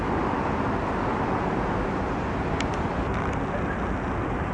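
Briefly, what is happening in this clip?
Steady low rumble of distant road traffic.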